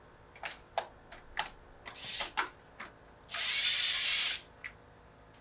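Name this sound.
power drill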